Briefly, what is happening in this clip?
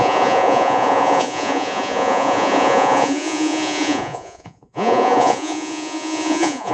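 Electric hand blender whirring as it purées a thick avocado-and-conditioner mix in a plastic jug, its pitch shifting and dipping several times as it works.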